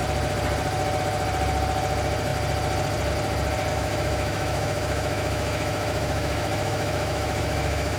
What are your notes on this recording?
Outside the factory, Zoom H4n +Rode NT4